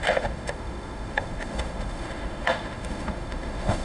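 A handful of faint, sharp plastic clicks as a flathead screwdriver pries at the locking tabs of a dashboard air vent in its plastic trim bezel; the loudest click comes a little under three seconds in.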